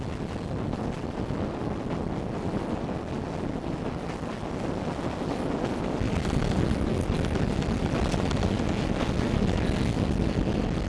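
Heavy wind buffeting a camcorder microphone held out of a moving passenger train's window, mixed with the train's running noise. The recording is overloaded and the sound is steady and loud throughout.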